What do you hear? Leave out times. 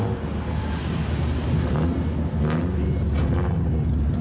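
Modified old Japanese cars with straight-piped exhausts revving and pulling away one after another, the engine note rising and falling again and again.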